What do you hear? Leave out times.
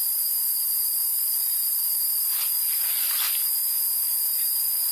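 Loud, steady high-pitched insect drone, typical of cicadas, with a thin steady tone running under it and scattered short clicks or rustles.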